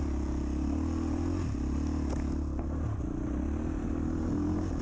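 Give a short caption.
KTM enduro motorcycle engine heard from on board, running at low to middling revs with the throttle opening and closing as the bike picks its way along a rocky trail.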